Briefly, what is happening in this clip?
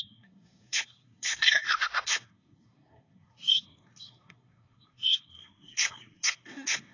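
Grey francolin (teetar) calling.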